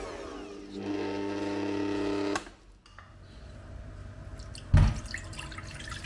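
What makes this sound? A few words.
kitchen mixer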